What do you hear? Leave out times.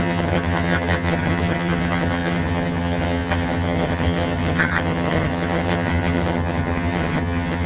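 Freight cars of a CSX train rolling past close by on a curve: a steady, loud rumble and rattle of steel wheels on the rails, with a few brief high squeals along the way.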